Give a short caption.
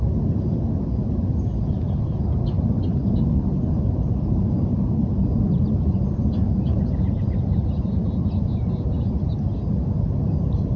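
Outdoor ambience: a steady low rumble with scattered faint, high bird chirps.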